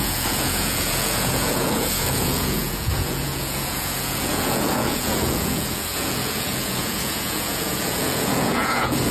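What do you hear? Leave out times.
Carpet-cleaning extraction wand spraying and sucking water back out of the carpet over a steady suction hiss from the extractor.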